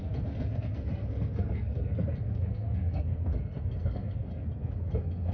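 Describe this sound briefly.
Train rolling past.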